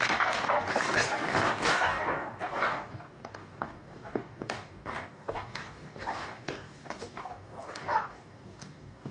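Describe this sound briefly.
Hands working at a hard-shell suitcase wrapped in plastic film: irregular clicks, knocks and taps against the shell.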